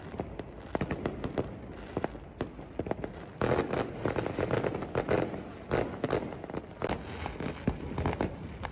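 Many fireworks going off over a city: a dense, continuous run of bangs and crackles, with a louder stretch of overlapping bursts about three and a half seconds in.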